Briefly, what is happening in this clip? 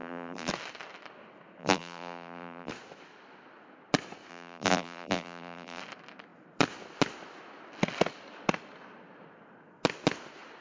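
A 25-shot 2.75-inch consumer fireworks battery firing aerial shells.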